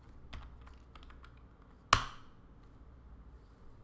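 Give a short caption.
Computer keyboard keystrokes, a few scattered taps.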